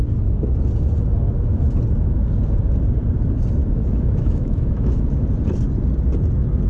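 Steady low rumble of street traffic and air buffeting a chest-worn action camera's microphone, with light scuffs of jacket fabric rubbing near the microphone.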